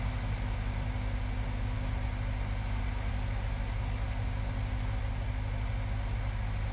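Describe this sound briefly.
Engine and propeller drone of a light single-engine high-wing airplane in flight.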